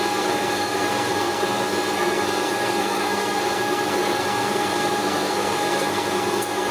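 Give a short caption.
Metal lathe running steadily while the round-stock plate is turned down in diameter.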